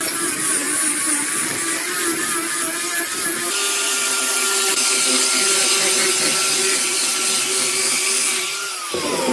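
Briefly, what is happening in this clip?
An angle grinder with a sanding disc runs against wood with a steady whine.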